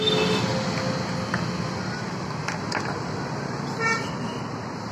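Busy street ambience: steady traffic noise with a few short vehicle horn toots, the clearest about four seconds in and another near the end, and a couple of sharp clicks between them.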